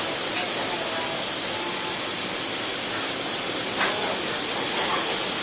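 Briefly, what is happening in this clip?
Steady hiss with a faint, constant high-pitched whine above it.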